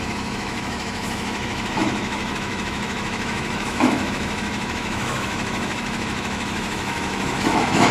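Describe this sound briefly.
Rotary piling rig's diesel engine running steadily at idle.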